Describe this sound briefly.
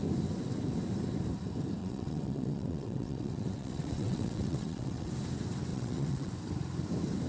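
Motorcycle engine running steadily while riding at a constant pace, with wind rushing over the microphone.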